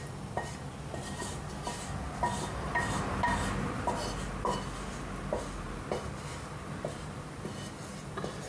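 Light taps and scrapes of a utensil against a frying pan as fried onions are scraped out into a bowl, a few of the taps ringing briefly.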